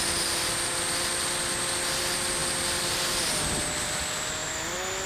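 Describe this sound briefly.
Electric motor and pusher propeller of a Bixler 2 RC plane whining steadily from on board, over a rush of wind noise. The pitch drifts gently.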